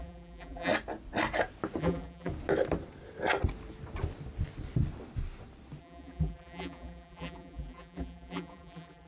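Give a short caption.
Scissors snipping through hoodie sweatshirt fabric.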